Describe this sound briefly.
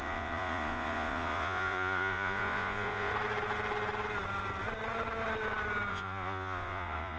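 Sport motorcycle engine at track speed, heard from the bike itself over heavy wind rumble.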